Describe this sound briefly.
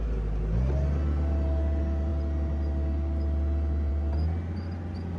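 Skid steer loader's engine running hard as the machine drives.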